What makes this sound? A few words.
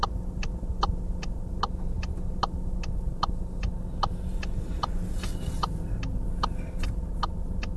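turn signal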